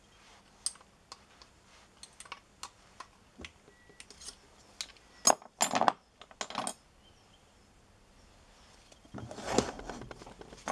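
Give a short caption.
Metal hand tools and loose engine parts clinking against the bare aluminium of a Honda 125 SOHC engine as a ring spanner works its bolts: scattered light clicks and clinks.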